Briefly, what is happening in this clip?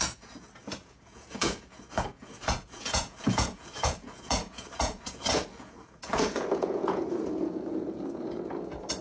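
Hard golf balls clacking against each other and a wooden floor, with clinks of steel tire irons being handled.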